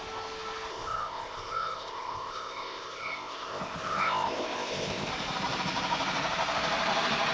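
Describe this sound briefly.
Märklin model steam locomotive (BR 01) running along the layout track.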